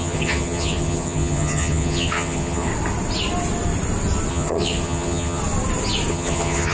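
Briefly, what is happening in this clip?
A steady high insect drone with scattered chirps and light clicks.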